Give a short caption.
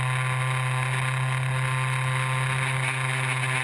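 Multiplex FunCub RC plane's electric motor and propeller running steadily, heard up close from a camera mounted on the plane.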